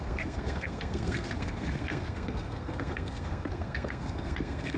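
Goat kids grazing close by: faint, irregular crisp ticks of grass being torn and chewed, a few each second.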